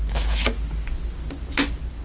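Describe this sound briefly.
Tarot cards being dealt one by one onto a tabletop: a string of sharp taps and short slides as each card is laid down and drawn from the deck, at irregular intervals.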